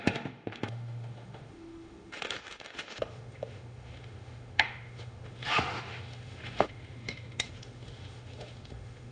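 Cooking clatter: a bowl and wooden spoon knocking and scraping against a pot as sauce is scraped into macaroni, with sharp knocks about four and a half and six and a half seconds in. A steady low hum runs underneath from about three seconds in.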